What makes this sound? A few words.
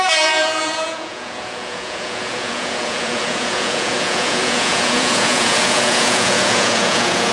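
locomotive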